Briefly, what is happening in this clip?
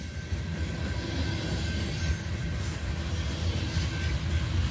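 Union Pacific manifest freight train's cars rolling past as the train slows: a steady low rumble of steel wheels on rail.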